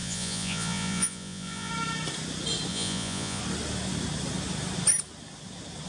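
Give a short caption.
Baby long-tailed macaque squeaking.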